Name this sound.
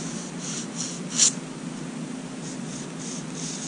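manicure tool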